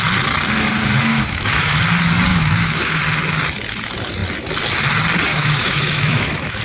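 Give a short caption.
Demolition-derby mini trucks' engines running loud and being revved hard, the pitch rising and falling again and again as the trucks accelerate and back off.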